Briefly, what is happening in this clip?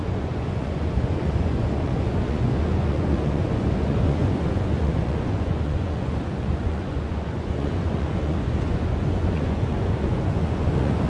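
Heavy sea surf crashing on and washing over a rocky shore of dark volcanic boulders.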